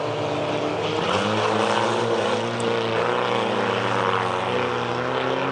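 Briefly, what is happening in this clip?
Engines of several dirt-track race cars revving hard, their pitch repeatedly rising and dropping as they accelerate and shift through the gears, with more than one engine heard at once.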